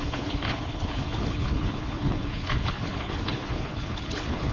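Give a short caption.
Mountain bike riding down a dirt trail: wind buffeting the microphone and tyres rolling over dirt, with a steady hum throughout and frequent clacks and rattles as the bike goes over bumps.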